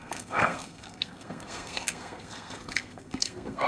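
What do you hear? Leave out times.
Wet chewing, lip-smacking and mouth clicks of people eating sauce-covered fried chicken, with fingers being sucked and licked.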